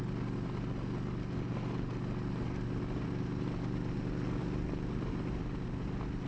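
Yamaha V Star 1300 V-twin engine running at a steady cruising speed, its pitch holding level, under constant wind and road noise from riding at highway speed.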